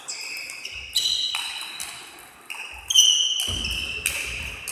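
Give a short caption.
Table tennis rally: the ball clicks sharply off the bats and the table at irregular intervals, between them high squeaks from the players' shoes on the hall floor.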